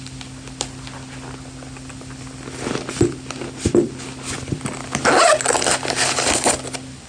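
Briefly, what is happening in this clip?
Slime being handled by hand, with plastic slime-tub lids being opened: sticky crackling and popping squishes and plastic clicks, in bursts with short pauses between.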